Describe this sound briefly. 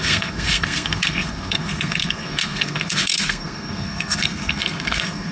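Scattered light metallic clicks and clinks of hand tools and loose parts being handled on a diesel engine's cylinder head.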